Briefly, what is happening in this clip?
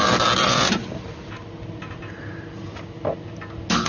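Snap-on welder with argon shielding gas crackling as it lays a bead joining a new high-flow catalytic converter to the exhaust pipe.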